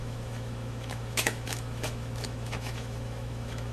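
A deck of tarot cards being shuffled by hand: soft, scattered card clicks, the sharpest about one and a half seconds in, over a steady low hum.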